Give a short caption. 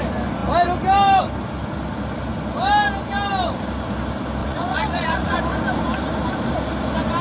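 Diesel engines of two Preet 987 combine harvesters running under load as one tows the other, stuck in a ditch, out with a strap.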